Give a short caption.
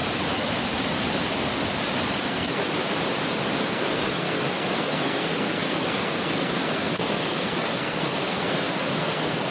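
Kaminari-daki waterfall, a large plunge of water crashing down into its pool, making a steady, unbroken rush.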